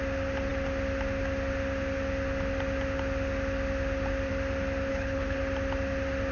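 Steady electrical hum with a constant higher pure tone over it, from the recording setup, with faint short mouse clicks now and then.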